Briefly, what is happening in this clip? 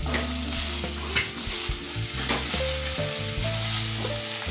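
Greens and spices sizzling in oil in a steel kadai, with a cooking utensil scraping and knocking against the pan as the mixture is stirred and pressed.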